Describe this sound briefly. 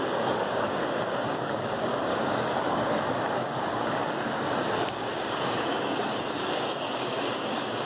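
Rushing water of a rocky mountain stream spilling down a small waterfall over granite boulders: a steady, even sound of flowing water.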